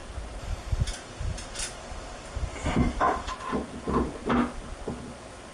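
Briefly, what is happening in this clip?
Stepper motor and metal X-carriage plate of an X-Carve CNC router being handled and fitted together on a tabletop: a few light clicks.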